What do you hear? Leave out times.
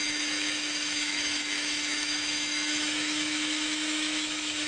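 A Stern rotary tool held in the lathe's toolpost runs at a steady high whine as its small grinding stone grinds the bore and outside of a pipe section turning in the lathe chuck. This is finish-grinding to smooth the surface.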